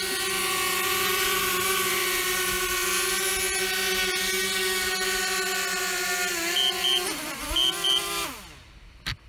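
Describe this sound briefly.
DJI Spark quadcopter's propellers humming at a steady high pitch as it flies in and hovers close by while returning home to land.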